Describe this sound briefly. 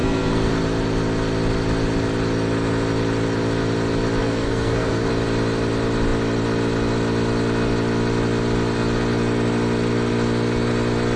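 Dayun Flasher 200 motorcycle engine running at a steady cruise, heard from the rider's seat, its pitch holding nearly level.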